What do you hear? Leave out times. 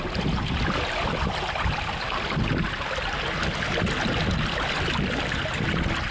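Wind buffeting the microphone over the wash of water along the hull of a small sailboat under sail.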